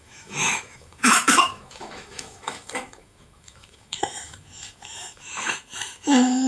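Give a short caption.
A baby's vocal sounds.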